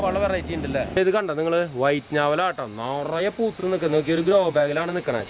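Speech: a man and a woman talking in Malayalam.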